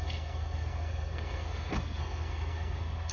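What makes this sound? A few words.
car door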